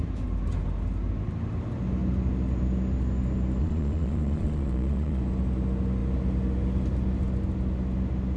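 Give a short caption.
Alexander Dennis Enviro400H hybrid double-decker bus under way, heard from inside the upper deck: a steady low drone from the drivetrain with road rumble. Its note drops away briefly a few times before picking up again.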